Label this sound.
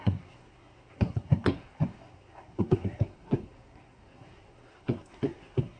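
dog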